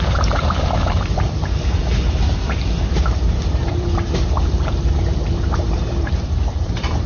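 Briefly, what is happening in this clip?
Samosas deep-frying in hot oil: steady bubbling and crackling over a low rumble.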